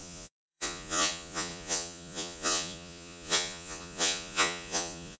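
Steel spoon scraping and knocking against a metal kadai while dried red chillies are stirred in hot oil: about ten sharp strokes at an uneven pace.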